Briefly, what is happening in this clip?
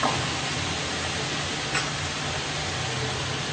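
Drumsticks, eggplant and tomato sizzling in oil in a wok as they are sautéed, with a wooden spatula stirring and scraping against the pan.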